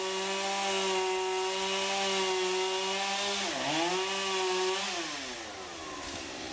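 Two-stroke chainsaw held at full throttle, its engine note steady and high, with a brief dip and climb back about halfway through. About five seconds in it falls back to idle.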